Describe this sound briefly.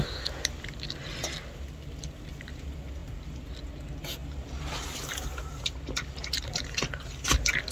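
Puppy eating milk-soaked dry kibble from a plastic bowl: wet lapping and chewing in irregular little smacks and crunches, a few louder ones late on.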